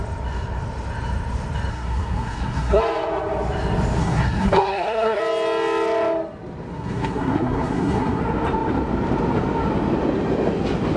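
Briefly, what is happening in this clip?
Norfolk Southern freight train passing. The lead locomotive's air horn blasts as it approaches the grade crossing.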